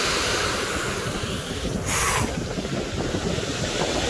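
Strong wind buffeting the microphone over the noise of surf on a pebble shore, a steady rumbling hiss with a brief sharper hiss about one and a half seconds in.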